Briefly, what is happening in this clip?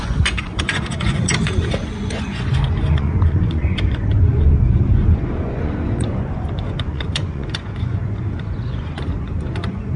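Irregular metallic clicks, scrapes and knocks of a dB killer baffle being pushed into the outlet of a replica Akrapovič slip-on muffler and fastened by hand, over a steady low rumble.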